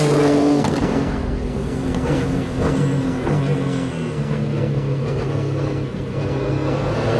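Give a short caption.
Renault Sport RS.01 race car's Nissan GT-R twin-turbo V6 at full throttle, heard inside the cockpit, its pitch climbing through each gear and dropping sharply at every quick sequential upshift.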